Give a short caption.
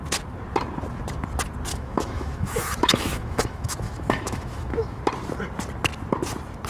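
Tennis balls struck by rackets and bouncing on a hard court during a baseline rally.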